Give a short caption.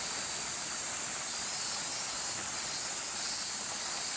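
Cicada chorus: a steady high-pitched shrill, with faster pulsing calls layered over it.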